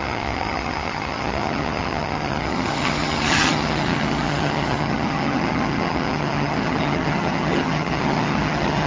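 ED4M electric multiple unit pulling away from the platform, a steady running noise that grows slowly louder as it nears. There is a brief hiss about three and a half seconds in.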